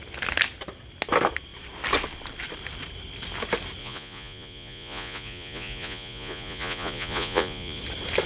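Footsteps crunching irregularly through leaf litter and undergrowth on a jungle trail. Behind them runs a steady high-pitched chorus of night insects.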